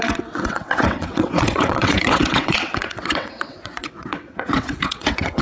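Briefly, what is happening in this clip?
Clear plastic toy packaging being handled and crinkled, with a close, irregular stream of small clicks, taps and crackles.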